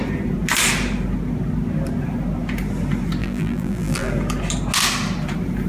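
Three sharp clacks from a VFC Mk18 Mod1 gas-blowback airsoft rifle's action, each echoing briefly: one at the start, one about half a second in, and one about four and a half seconds in.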